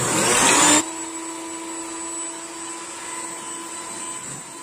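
Electric hand mixer running, its beaters whipping egg whites to peaks in a ceramic bowl. The first second is louder; after that it settles to a steady motor whine.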